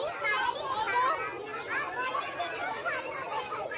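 Several girls talking over one another at once, with other children chattering around them.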